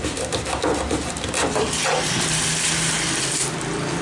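A large kitchen knife cutting and crunching through the fins of a mahi-mahi on a wooden cutting board: a string of sharp knocks and crunches over the first two seconds. Then water from a tap runs into the sink with a steady hiss.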